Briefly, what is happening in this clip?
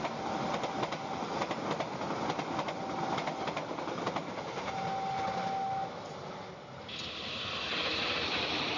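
Joglosemarkerto passenger train passing, its wheels running on the rails in a steady rumble.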